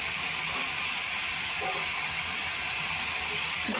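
Chopped cabbage, tomato and onion sizzling in oil in a frying pan: a steady, even hiss.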